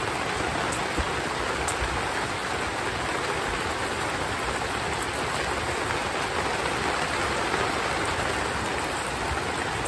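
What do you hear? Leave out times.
Heavy rain falling steadily, a dense even hiss with a few faint ticks of drops.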